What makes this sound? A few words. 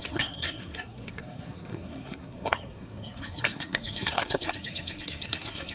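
bird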